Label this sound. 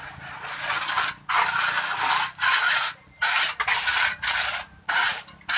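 trowel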